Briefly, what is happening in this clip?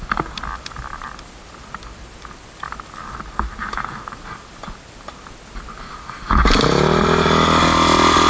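2006 Yamaha 250F dirt bike's single-cylinder four-stroke engine: a stretch of faint scrapes and clicks.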